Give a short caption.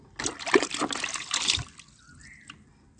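Water splashing and sloshing in a tub as toys are dipped and rinsed by hand, in irregular bursts.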